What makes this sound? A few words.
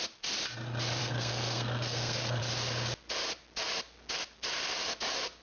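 airbrush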